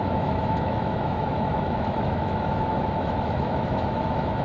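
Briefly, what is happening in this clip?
Steady drone of a ship's machinery and ventilation heard from inside the ship, with a constant whine running through it. Now and then there are faint clicks from envelopes and banknotes being handled.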